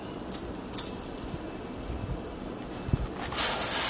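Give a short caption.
A cat pawing and scrabbling at a closed wooden door, trying to get it open: irregular bursts of scratching and rattling, with a few sharp clicks from the door and its handle.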